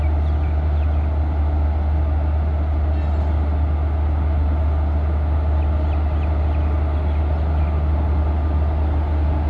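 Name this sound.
train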